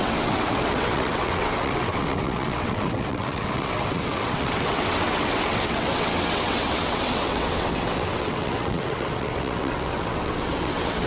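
Stormy sea surf surging and breaking around the steel pilings of a pier: a steady, loud rushing wash of water, with a steady low hum underneath.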